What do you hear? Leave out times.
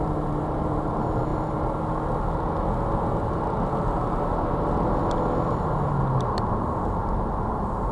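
Car on the move.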